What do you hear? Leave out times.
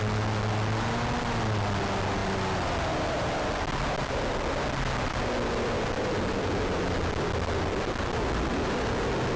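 Electric motor and propeller of an E-flite Commander RC plane, picked up by its onboard camera, with a loud rush of wind over the microphone.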